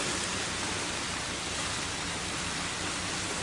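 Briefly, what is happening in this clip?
A 499-ton coastal container ship passing close: the rushing wash of its bow wave over a steady low diesel drone, with wind buffeting the microphone.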